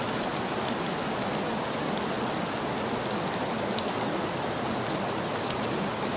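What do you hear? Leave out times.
Steady rainfall: an even hiss of rain with many small, scattered drop ticks.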